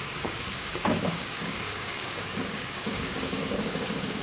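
Chicken pieces sizzling steadily as they fry in oil in a pan. A spatula stirs them, scraping and knocking against the pan a few times, loudest about a second in.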